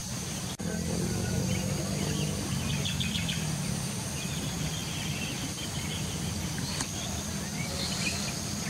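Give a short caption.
Scattered bird chirps over a steady high insect buzz.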